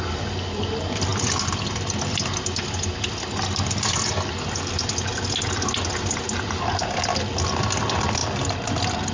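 Kitchen tap running, its stream splashing onto a sheet of paper held over a stainless steel sink. The splashing grows louder about one and a half seconds in.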